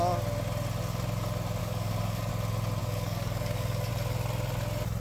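The engine of a Vermeer SPX25 remote-control tracked vibratory plow runs steadily as the machine drives along the plowed cable line, packing it back down. The engine note changes slightly about four and a half seconds in.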